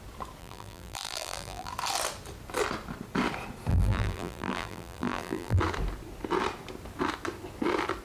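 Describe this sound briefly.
Someone biting into and chewing the Paqui One Chip Challenge chip, a crisp corn tortilla chip.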